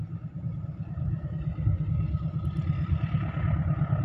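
Diesel locomotive engine rumbling from an approaching train not yet in sight, growing slowly louder.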